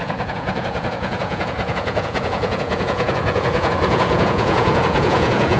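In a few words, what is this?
steam locomotive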